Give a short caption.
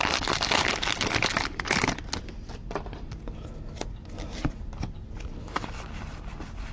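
A Pokémon Fusion Strike foil booster pack being torn open and crinkled by hand.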